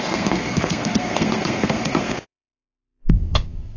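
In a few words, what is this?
metronome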